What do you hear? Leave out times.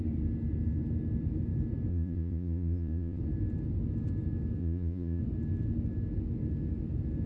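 Cabin noise of a jet airliner taxiing: engines running at a steady low setting, with a low rumble and a thin steady whine heard from inside the cabin.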